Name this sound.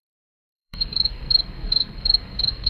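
cricket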